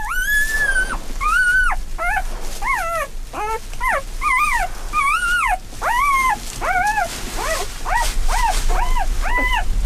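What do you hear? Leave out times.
Newborn Great Pyrenees puppy whimpering and squealing.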